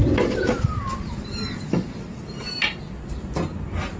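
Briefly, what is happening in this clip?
Light scattered clicks and taps as pigeons move about on a tiled floor.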